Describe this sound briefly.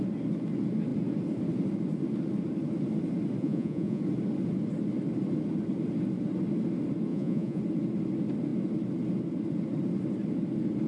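Steady engine and airflow noise of a Boeing 737-800 in flight, heard inside the passenger cabin as an even, low noise.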